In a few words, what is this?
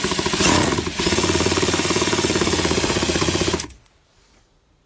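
power tool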